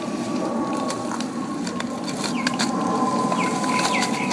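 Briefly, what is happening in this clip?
A Staffordshire bull terrier chewing and tearing a shiny foil-covered paper party hat: irregular crinkling and ripping crackles.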